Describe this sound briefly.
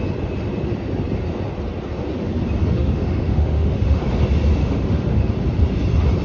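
Freight cars of a CSX mixed freight train rolling past: a steady rumble of wheels on rail with clattering.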